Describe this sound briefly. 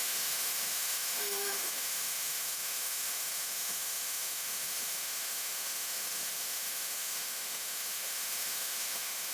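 Chicken pieces sizzling in a nonstick frying pan as they are stir-fried with a spatula: a steady, even frying hiss.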